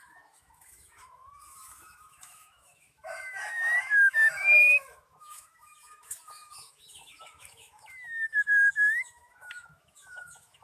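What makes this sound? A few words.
shama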